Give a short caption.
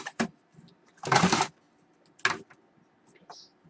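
Black plastic UPS casing being handled and its cover pried off: irregular clunks, clicks and scrapes.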